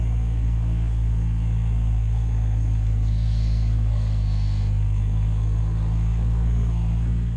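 A steady low rumble of wind buffeting the microphone, strongest in the deep bass, with a faint higher hiss partway through. It cuts off abruptly at the end.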